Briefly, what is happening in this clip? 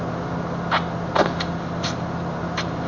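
Welding arc weld-brazing a crack in a Mack exhaust manifold with Everdur silicon-bronze filler: a steady low buzz with irregular sharp crackles and pops.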